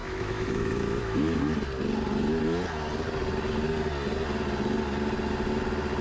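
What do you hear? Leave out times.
Two-stroke dirt bike engine under way, its pitch rising and falling over and over as the throttle is worked.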